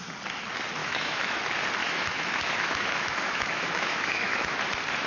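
A group of people applauding: dense clapping that builds up over the first second, then holds steady.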